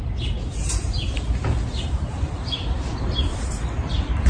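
Birds chirping over and over in short high calls above a steady low rumble, with one sharp knock near the end.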